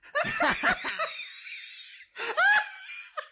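A person laughing loudly in several bursts.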